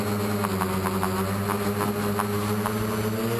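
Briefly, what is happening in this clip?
Model aircraft's motor and propeller heard from on board, a loud steady drone that rises and falls a little in pitch with the throttle.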